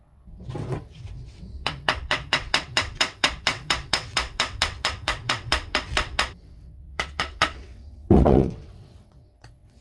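Hammer striking a WW2 German bayonet and scabbard that have rusted fast together, to work them loose. It is a quick, even run of about two dozen sharp taps, about six a second, for some four seconds, then three more taps and a single heavier knock.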